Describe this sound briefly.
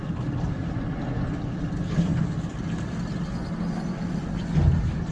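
Boat engine running steadily at low speed, a low even hum.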